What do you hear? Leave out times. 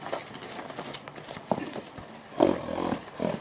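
A horse moving about in a muddy pen.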